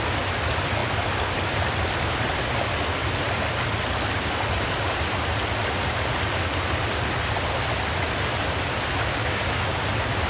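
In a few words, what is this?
stream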